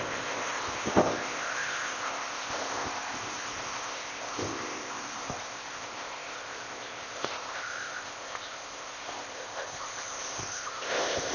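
Hollow knocks of a blue plastic drum being handled by a polar bear, the loudest two about a second apart near the start, with fainter knocks and a brief rubbing noise near the end. A steady high-pitched cicada chorus runs underneath.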